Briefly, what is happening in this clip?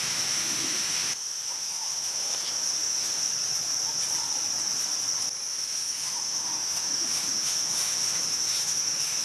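Insects trilling in a steady high-pitched chorus, with a few light knocks and rustles mixed in. The chorus level jumps abruptly several times.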